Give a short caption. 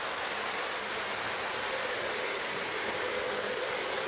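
Model trains running on steel track: a steady rushing roll of wheels and motors, with a faint hum that swells a couple of times as trains pass close.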